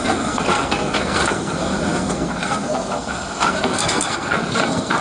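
Jet engines of a departing Boeing 737-800 (CFM56-7B turbofans) running at climb thrust: a steady, rough rumble full of crackle.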